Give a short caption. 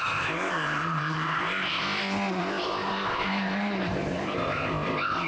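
Drift car's engine revving hard and held at high revs while its tyres screech and skid on the asphalt.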